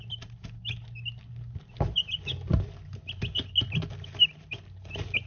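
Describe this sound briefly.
Three-week-old chicks peeping in quick, short, high chirps while pecking feed from a ceramic bowl, their beaks tapping the dish in sharp clicks.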